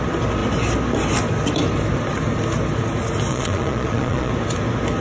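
Plastic scraper rubbing over masking tape on a vinyl decal sheet to burnish it, then the sheet's paper backing being handled and peeled, with a couple of sharp clicks about one and one and a half seconds in.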